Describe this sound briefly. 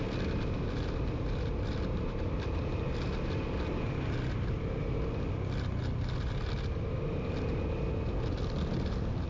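Motorcycle on the move: a steady engine drone under a constant rush of wind and road noise.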